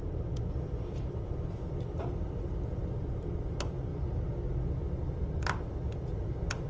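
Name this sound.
background rumble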